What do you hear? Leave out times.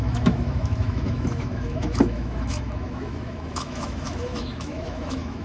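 Close-up chewing and mouth sounds of a person eating a soft samosa pav, with scattered small clicks and smacks over a low steady hum.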